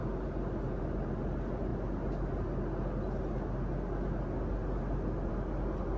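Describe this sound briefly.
Steady cabin noise of a Boeing 777-200ER airliner in flight.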